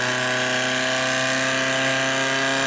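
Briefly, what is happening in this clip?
Portable fire pump's engine running steadily.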